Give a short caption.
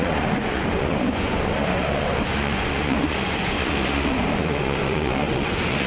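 Freefall wind rushing loudly over a helmet camera's microphone, steady and dense.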